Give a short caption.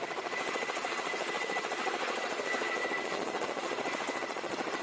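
Kamov Ka-32A helicopter hovering low and settling onto the pad, its coaxial contra-rotating rotors and twin turboshaft engines running loud and steady, with a high steady turbine whine over the rotor noise.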